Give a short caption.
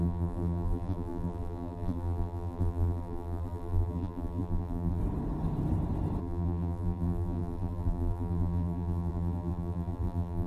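Car engine and road rumble heard from inside the cabin.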